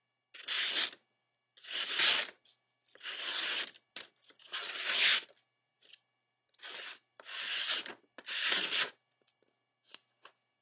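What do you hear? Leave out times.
A sheet of paper being sliced with a factory-edged knife.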